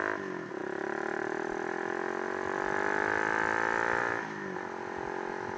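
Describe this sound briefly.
Single-cylinder engine of a Honda Sonic 125 with a 150cc engine swap, accelerating hard on track.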